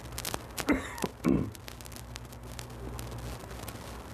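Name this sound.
cough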